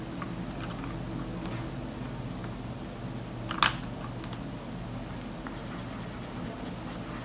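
Coloured pencils clicking against one another as a hand sorts through a row of them, with one sharp click about three and a half seconds in, over a steady low hum. Near the end comes a light, fast scratching of a coloured pencil on paper.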